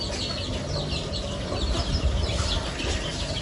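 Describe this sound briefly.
Free-ranging domestic chickens clucking and calling, over a constant rapid high peeping.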